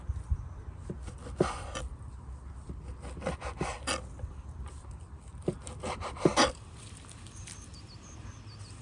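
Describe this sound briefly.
Kitchen knife cutting raw chicken breast on a wooden cutting board: a run of sharp knocks as the blade meets the board, with a few short scrapes as the blade slides through the meat.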